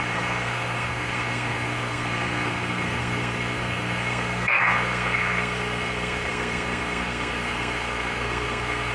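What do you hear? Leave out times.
Open Apollo 15 air-to-ground radio channel with no one talking.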